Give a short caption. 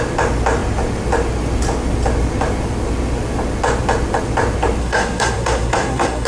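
A spoon clicking against the inside of a small container while melted crayon-and-coconut-oil lipstick mix is stirred: a few scattered clicks.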